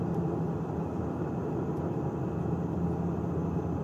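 Cabin noise of a propeller aircraft in flight, heard from inside: a steady drone with a low engine and propeller hum.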